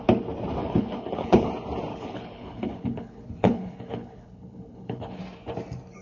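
Fireworks going off across the neighbourhood: irregular bangs and pops every second or so, the sharpest about one and a half and three and a half seconds in.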